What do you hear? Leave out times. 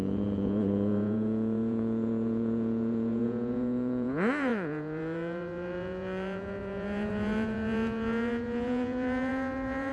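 2009 Triumph Street Triple 675's inline three-cylinder engine through a LeoVince GP 3-2 aftermarket exhaust with its dB-killer fitted, heard from the rider's seat.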